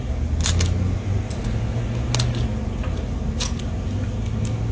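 A few light, sharp clicks and taps, spaced irregularly, as a small hand tool works against a smartphone's metal frame, over a low hum.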